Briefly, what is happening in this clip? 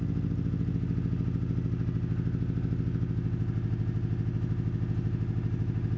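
Subaru WRX turbocharged flat-four boxer engine cold-started.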